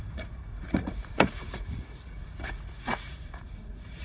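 Pickup truck door being opened: sharp latch clicks about a second in, the loudest just after, and another click near the end, over a low rumble.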